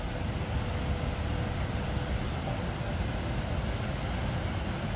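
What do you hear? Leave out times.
Steady, unbroken rush of water from the Horseshoe Falls at Niagara, strongest in the deep rumble.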